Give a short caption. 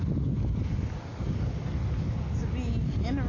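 Wind buffeting a phone's microphone outdoors: a loud, rough, continuous low rumble.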